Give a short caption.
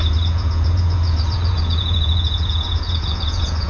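Repeated high-pitched chirping trills, two steady pitches taking turns in short phrases, over a steady low rumble.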